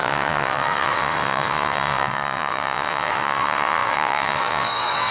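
Busy volleyball-tournament hall with several courts in play: a steady din of voices and hall noise, with scattered sharp thuds of volleyballs being hit and bouncing.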